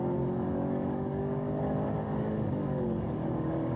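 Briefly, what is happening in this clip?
Chevrolet Camaro SS 1LE's 6.2-litre V8, heard from inside the car, with the revs rising and easing off repeatedly through the corners.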